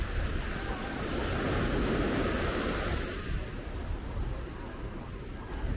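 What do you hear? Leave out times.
Small surf breaking and washing up onto a sandy beach, swelling and easing in waves.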